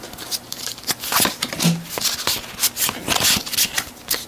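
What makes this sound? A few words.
card pack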